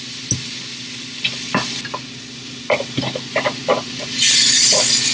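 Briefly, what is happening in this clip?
Ground turkey sizzling in a hot cast iron skillet while a plastic spoon stirs and breaks it up, with scattered taps and scrapes of the spoon against the pan.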